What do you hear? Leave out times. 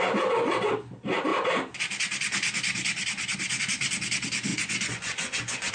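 Sandpaper rubbing on a small wooden dowel, sanded by hand.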